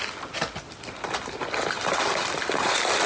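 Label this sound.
bag handling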